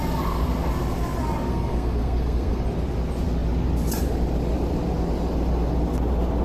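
Inside a Tokyo Metro 16000 series train car standing at a platform with its doors shut: a steady low hum, with a single sharp click a little over halfway through.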